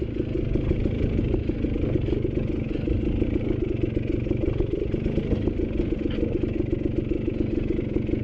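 KTM dirt bike's single-cylinder engine running steadily at low revs, a fast even putter, held back on the throttle as the bike creeps down a steep, loose shale drop.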